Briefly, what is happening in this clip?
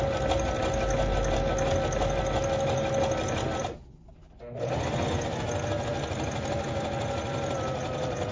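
Brother domestic sewing machine running steadily as it stitches coils of hemp rope together into a round basket base.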